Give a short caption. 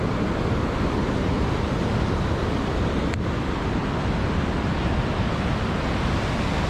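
Overlander Falls on the Fraser River: a large volume of whitewater pouring over the falls and churning through the rapids below, a steady, loud rush of water.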